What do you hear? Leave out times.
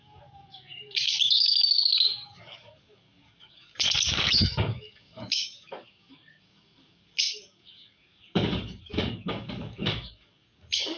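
Caged blue lovebird making sharp high chirps.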